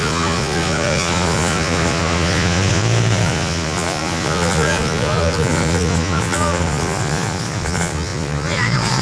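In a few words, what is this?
engine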